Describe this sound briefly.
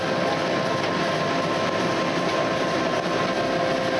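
Stack-type flexographic printing press running: a steady mechanical noise with several constant whining tones from its motors and drives.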